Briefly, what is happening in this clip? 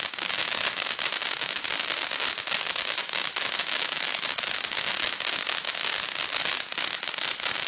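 Svea 'San Francisco' 15-stage ground fountain firework burning: a continuous hiss of spraying sparks with dense crackling.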